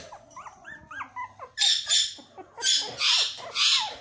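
A puppy whimpering in a run of short, high squeaky whines, then giving several loud, harsh yips about a second apart.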